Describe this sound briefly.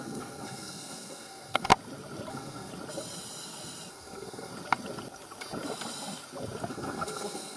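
A scuba diver breathing through a regulator underwater.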